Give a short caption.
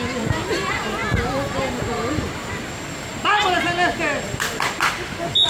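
Players' and spectators' voices calling out across a football pitch, with a few dull thumps of a football being kicked.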